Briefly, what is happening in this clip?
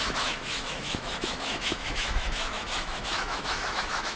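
A blackboard being wiped with an eraser: quick, steady back-and-forth rubbing strokes scraping chalk off the board.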